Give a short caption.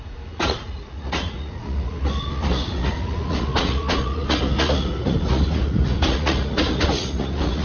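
R211 New York City subway train moving through an elevated station, a heavy rumble with a dense run of wheel clacks over rail joints.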